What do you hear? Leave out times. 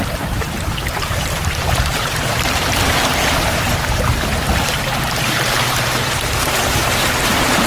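Black Sea water lapping and sloshing against shoreline rocks: a continuous wash of small waves that swells and eases.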